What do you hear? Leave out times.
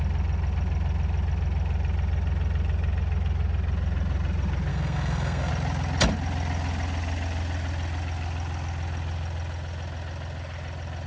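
Fendt 240S tractor's three-cylinder diesel engine idling steadily at about 850 rpm.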